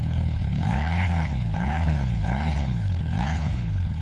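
Benelli TRK 502X's 500 cc parallel-twin engine, heard close at the exhaust, blipped four times from idle, each rev rising and falling back. Clean and smooth between the blips.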